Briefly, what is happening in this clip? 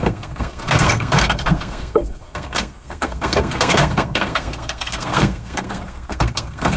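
Old truck wiring harness being pulled and worked loose from behind the dash: irregular rustling, scraping and clicking of wires, old electrical tape and connectors, in uneven bursts.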